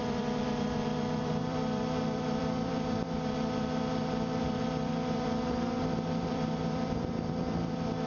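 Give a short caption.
Multirotor drone's electric motors and propellers humming steadily in flight, recorded on board, with wind rushing over the microphone.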